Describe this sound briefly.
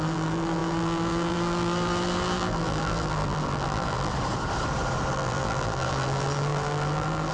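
Mini stock race car's four-cylinder engine at racing speed, heard from inside the cockpit.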